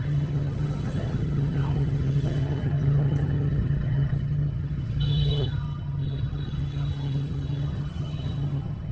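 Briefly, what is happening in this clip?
Street traffic, mostly motorbikes, with engines running steadily.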